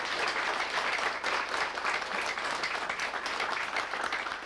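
A group of people applauding, a dense, steady patter of many hands clapping.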